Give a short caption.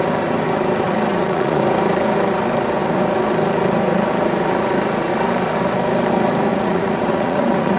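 Boeing 747-400 freighter's four jet engines running steadily at low power as it taxis, a constant rumble with a held whine and no spool-up.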